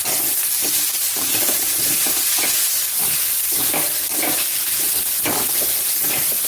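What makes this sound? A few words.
stirring spoon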